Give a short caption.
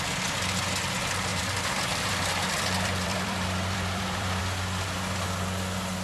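Engine of rice-harvesting farm machinery running steadily, a strong low hum under mechanical rattle.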